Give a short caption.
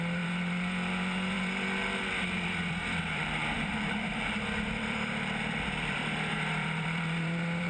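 SK Lite race car's engine heard from inside the cockpit.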